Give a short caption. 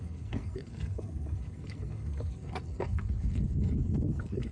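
Wind gusting on the microphone in low rumbles, over water lapping and splashing against a small boat's hull in short irregular slaps.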